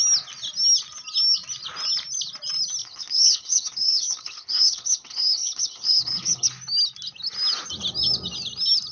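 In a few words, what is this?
chick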